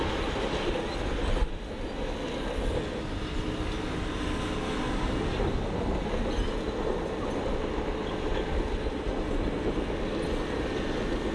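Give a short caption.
Doosan DX225LC excavator working: diesel engine and hydraulics running steadily under load, with a clattering, clanking undertone.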